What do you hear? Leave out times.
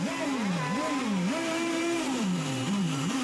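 Engines of several radio-controlled racing boats running together. Their pitches rise and fall over and over as the boats throttle up and ease off.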